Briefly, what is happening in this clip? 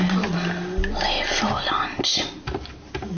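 A woman whispering inaudibly into a corded telephone handset.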